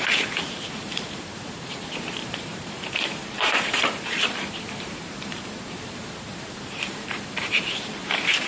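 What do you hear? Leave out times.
Paper pages of a small CD lyrics booklet being handled and leafed through by hand: irregular rustles and crinkles in clusters.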